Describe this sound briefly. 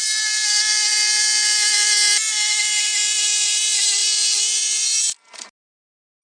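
Jigsaw cutting through a hardwood jarrah slab.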